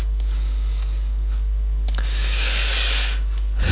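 Steady low electrical hum and hiss on a desk microphone, with a few faint computer mouse clicks and a brief soft rush of noise a little past halfway.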